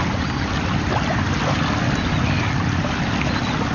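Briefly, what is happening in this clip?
Sea waves washing onto a beach at a steady level with no big surges, with brief small splashes scattered through.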